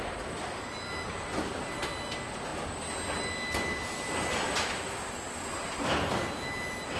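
Factory-floor noise of a robotic car-body welding line: a steady machine din with a faint high steady tone, broken by about five short bursts of noise from the robots' welding guns and clamps, the strongest near the start and about two-thirds of the way through.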